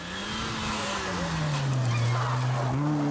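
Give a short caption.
Citroën Saxo rally car driven hard past at close range. The engine note climbs, falls away, lifts briefly again and drops as it goes by, over a hiss of tyres sliding and scrabbling on loose gravel and dust through the corner.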